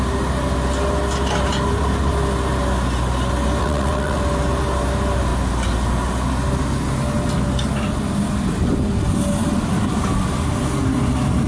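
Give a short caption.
Caterpillar 312B hydraulic excavator's diesel engine running steadily as it digs and loads, with a few sharp clanks.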